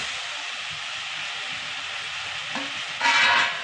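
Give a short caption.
Ground onion, ginger and garlic paste sizzling in hot oil in a metal kadai, with a metal ladle scraping and stirring it around the pan.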